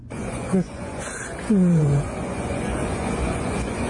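Loud, steady rushing hiss on a police body camera's microphone, cutting in a moment after the start, with faint voices buried in it.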